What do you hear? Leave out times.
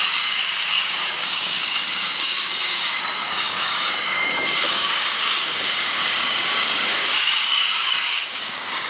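Freight cars of a long CSX freight train rolling past, boxcars and covered hoppers rattling over the rails, with steady high squealing tones from the steel wheels.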